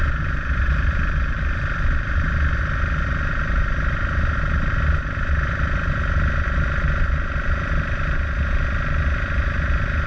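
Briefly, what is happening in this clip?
BMW F650GS motorcycle engine running steadily while riding, under heavy low wind rumble on the camera's microphone.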